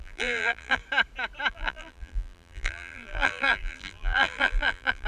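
A man laughing in two long runs of short, repeated bursts, over a low steady rumble of longboard wheels rolling on a rough tarmac lane.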